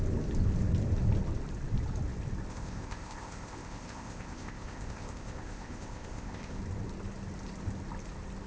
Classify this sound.
Soundscapes > Nature